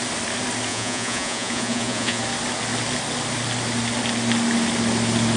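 A steady low motor hum that gets louder in the second half, over a hiss of running water.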